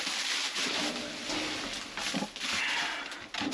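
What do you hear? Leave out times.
Plastic trash bags rustling and crinkling as they are grabbed and shifted by hand, with irregular crackles throughout.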